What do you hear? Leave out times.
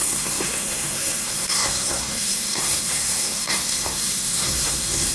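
Capsicum strips and onions sizzling in hot oil in a non-stick kadai, stirred with a metal spoon that scrapes and taps against the pan over and over, at an uneven pace.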